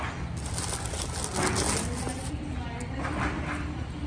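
Water splashing and churning as a large alligator thrashes and turns away at the surface, loudest for about two seconds starting half a second in, over a steady low rumble and faint voices.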